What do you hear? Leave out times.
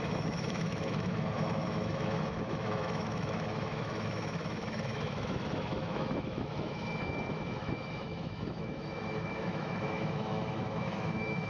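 AS-330 Puma helicopter running on the ground, rotors turning, with a loud, steady high-pitched turbine whine from its twin Turbomeca Turmo turboshafts over the rotor noise.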